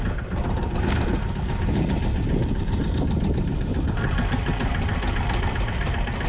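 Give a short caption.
Boat engine idling steadily under the deck with a fine, even pulse.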